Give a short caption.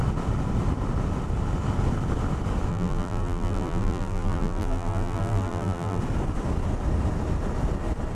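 Motorcycle ridden along a highway: steady wind rush over the microphone, loudest in the low end, with engine and road noise underneath.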